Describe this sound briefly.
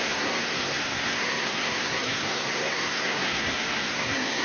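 Pradhanpat waterfall: water pouring down a tall rock face and splashing into the pool below, a steady rushing hiss.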